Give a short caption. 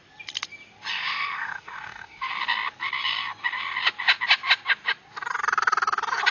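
Superb lyrebird mimicking a run of sounds. First come bursts of rapid clicks.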